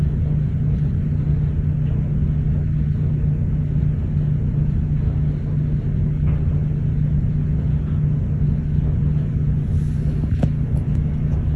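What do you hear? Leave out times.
Steady low background hum, with a few faint scratches and taps, consistent with a bearded dragon's claws pawing at a painted door.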